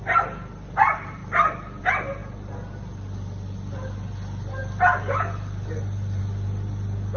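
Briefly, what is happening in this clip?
Siberian husky barking at a cat.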